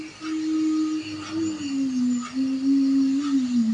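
A woman humming a slow tune with her mouth closed, a single wavering note line that drifts downward in pitch toward the end.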